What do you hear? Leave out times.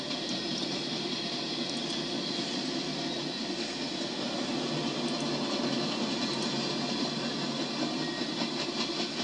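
Coal train's hopper cars rolling steadily past on the track, played back from a railcam live stream through computer speakers.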